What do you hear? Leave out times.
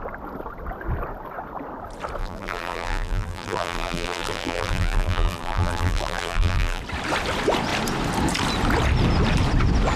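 Water splashing and slapping around a sea kayak as it is paddled through choppy sea, with irregular sharp splashes and wind rumbling on the microphone.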